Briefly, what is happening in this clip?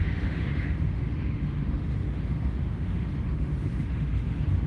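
Cabin running noise of a Tokaido Shinkansen bullet train travelling at speed: a steady low rumble.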